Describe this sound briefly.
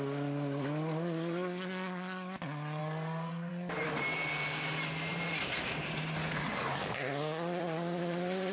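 Škoda Fabia rally cars at full effort on a gravel stage, engines revving up again and again as they change gear, over the hiss of loose gravel thrown by the tyres.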